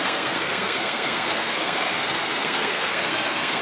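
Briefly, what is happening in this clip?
Steady rain falling on broad banana leaves and the surrounding foliage, an even hiss that does not let up.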